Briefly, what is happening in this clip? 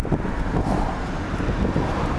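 Steady road and engine rumble of a moving car heard from inside the cabin, with wind noise on the microphone.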